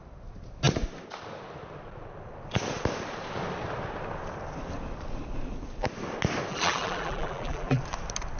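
One loud shot from a Browning BAR semi-automatic rifle in .300 Win Mag, about a second in. It is followed by a series of sharper metallic clicks and knocks as the rifle is hurriedly reloaded, over a rising rustle.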